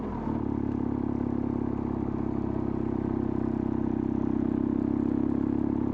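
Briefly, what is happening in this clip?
Motorcycle engine running steadily while riding.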